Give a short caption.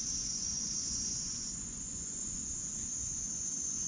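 Steady, high-pitched buzzing drone of insects, over a low background rumble.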